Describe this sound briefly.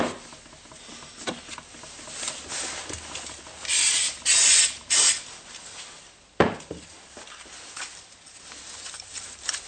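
Keyless chuck and metal parts of a DeWalt DCD796 brushless drill being handled and turned by hand while the chuck is threaded back onto the spindle.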